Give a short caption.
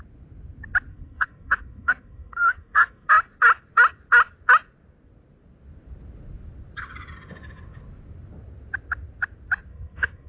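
Turkeys calling.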